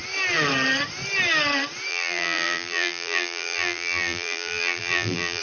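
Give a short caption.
Angle grinder cutting into a wooden vase blank spinning on a lathe; its whine dips in pitch and recovers over and over as it bites into the wood.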